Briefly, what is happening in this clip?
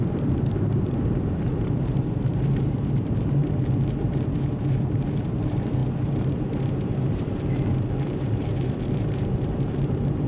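Steady low drone of a car's engine and tyres on the road, heard from inside the cabin while driving at an even speed.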